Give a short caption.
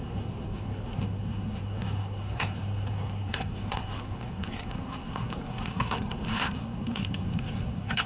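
A small cardboard earphone box being opened by hand and its paper user guide and leaflets pulled out and unfolded: scattered clicks and taps of cardboard with paper rustling.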